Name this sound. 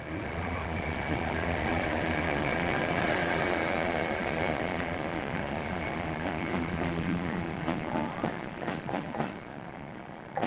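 diesel train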